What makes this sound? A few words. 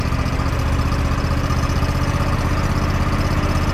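engine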